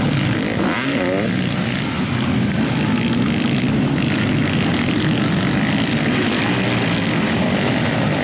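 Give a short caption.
Sidecar motocross outfits' engines running hard, revving up and down through the whole stretch as the outfits race around the dirt track.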